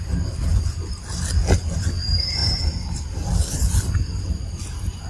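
Outdoor ambience: a steady low rumble with faint scrapes and clicks, one sharper click about one and a half seconds in, and a short high chirp just after two seconds.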